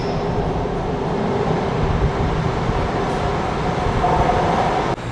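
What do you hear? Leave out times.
Metro train approaching through a tunnel: a loud rumble with a steady whine.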